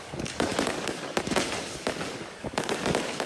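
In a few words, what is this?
fireworks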